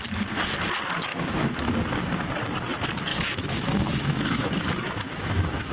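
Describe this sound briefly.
Road and wind noise from a moving vehicle: a steady rush of wind on the microphone over the vehicle's running.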